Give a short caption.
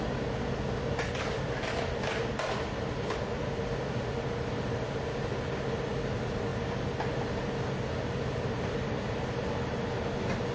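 Countertop blender blending an iced coffee frappé with banana and milk.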